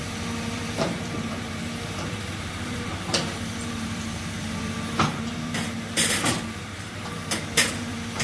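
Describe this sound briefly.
Cat 320C hydraulic excavator's diesel engine running steadily while the machine swings its boom.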